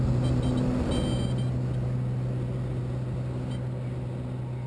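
Single-engine light aircraft's engine and propeller running at high power, heard from inside the cabin during takeoff: a steady low drone with a thick rush of noise.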